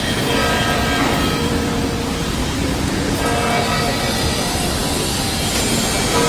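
Steady wind rumble buffeting the microphone over rain and a crowd on a wet square, with a few held tones coming and going about a second in and again near the end.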